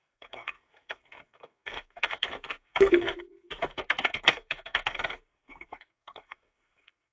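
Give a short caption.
Typing on a computer keyboard: bursts of rapid key clicks separated by short pauses.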